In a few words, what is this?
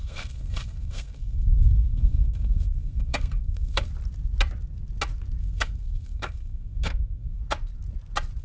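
clicks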